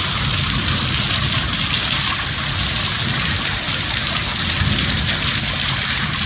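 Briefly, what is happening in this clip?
Steady storm rain falling on a village street and its tiled roofs, with rainwater running down the street. A few louder drips stand out now and then.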